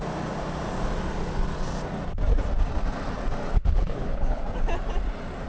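Pickup truck engine, a Toyota Tundra, starting suddenly about half a second in and then running with a loud, rough exhaust rumble.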